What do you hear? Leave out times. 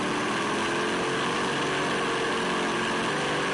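Sense Hobby ESS-One engine sound module playing a simulated turbo V8 through its speaker, the engine note rising and falling again and again with the RC car's throttle over a steady hiss.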